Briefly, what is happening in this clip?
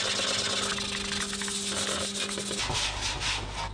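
Microfiber cloth rubbed in wiping strokes over the black outer panels of a PC tower case.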